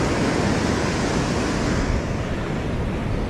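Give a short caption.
Surf breaking on a sandy beach, a steady rushing wash, with wind buffeting the microphone.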